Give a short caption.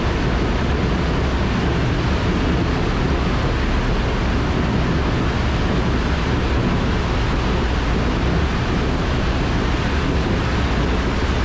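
A 60-inch Orbinox fixed cone valve discharging at full flow: a loud, steady rush of water spraying from the cone, heaviest in the low end.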